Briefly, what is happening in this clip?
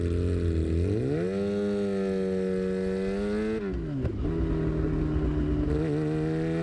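2008 Yamaha R6's inline-four engine through an Akrapovic exhaust, accelerating up through the gears.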